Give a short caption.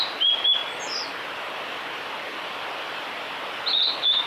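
Male blue-and-white flycatcher singing.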